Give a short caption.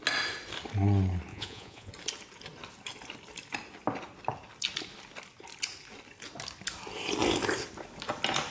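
Eating at the table: spoons and chopsticks clicking against bowls.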